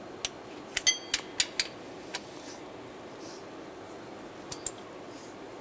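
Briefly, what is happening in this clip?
Torque wrench and socket working the water pump bolts on the first tightening pass to 11 foot-pounds: scattered sharp clicks and metal clinks at irregular intervals.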